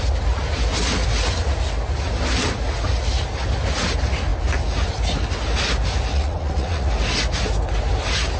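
Fabric rustling and swishing in irregular strokes as a sleeping bag is stuffed into a stuff sack, over a low steady rumble.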